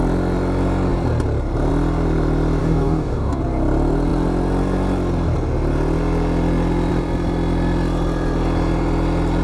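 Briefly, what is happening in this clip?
A 200cc quad bike (ATV) engine running as the quad is ridden, its pitch dropping and climbing again and again as the throttle is eased and opened.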